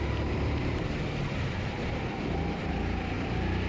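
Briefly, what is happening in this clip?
Single-cylinder Honda GX270 four-stroke engine of a Sodi SR4 kart, heard onboard, revving up and dropping back again and again as the kart accelerates out of corners and lifts into them. A steady rushing noise runs beneath it.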